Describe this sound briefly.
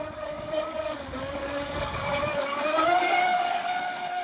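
Twin 1200 kV brushless electric motors of a large MHZ CT03 radio-controlled speedboat whining at speed. The pitch rises and dips.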